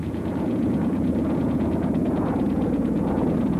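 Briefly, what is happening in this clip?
Wartime battle sound: a few scattered gunshots.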